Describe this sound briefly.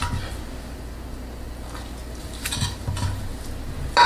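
Metal spatula cutting down through the sliders and striking the bottom of a glass baking dish: a light click, a short scrape.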